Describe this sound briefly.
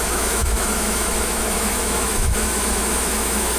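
A colony of honey bees humming steadily in an opened hive cavity, with three soft low bumps spaced through it.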